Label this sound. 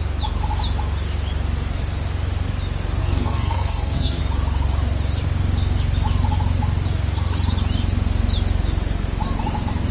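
chicken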